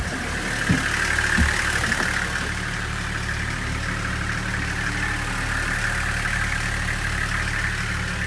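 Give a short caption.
Toyota Coaster's 1HZ 4.2-litre straight-six diesel idling steadily.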